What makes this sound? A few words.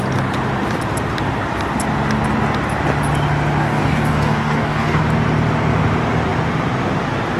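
traffic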